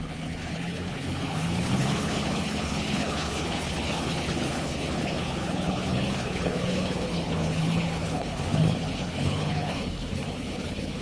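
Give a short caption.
Kubota L4018 diesel tractor engine running under load while pulling a rotary tiller through wet paddy mud. Its engine speed rises and falls several times as the work goes on.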